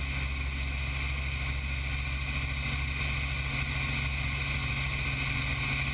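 Helicopter in flight, heard from on board: a steady low drone of rotor and engine with a fast pulsing beat from the blades.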